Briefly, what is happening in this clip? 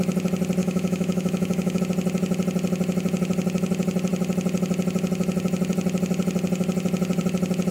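Piston air compressor running steadily under load, with a fast, even pulse from its pump as it builds tank pressure toward the pressure switch's cut-out.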